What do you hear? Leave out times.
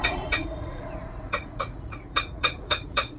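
A steel combination spanner clinks sharply against a valve-clearance adjuster locknut and the aluminium cylinder head of a motorcycle engine, about a dozen times at uneven spacing, while the rocker clearance is being set.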